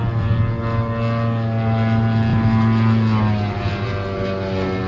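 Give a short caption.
Engine of a large-scale radio-controlled P-39 Airacobra model running in flight, its propeller note droning throughout.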